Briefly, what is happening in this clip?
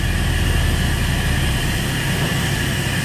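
Steady hum and hiss of machinery running, with a low drone and a few steady higher tones.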